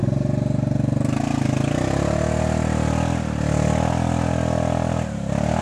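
Yamaha Grizzly 700 ATV's single-cylinder engine revving under load while the quad sits bogged down in a mud hole. The revs rise about a second in, hold, and drop back near the end.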